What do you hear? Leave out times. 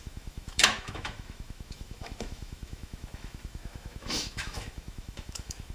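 Scattered clicks, clinks and knocks of tools and bolts as engine bolts are backed out with a cordless ratchet, with a few short louder bursts and brief motor whirs in between.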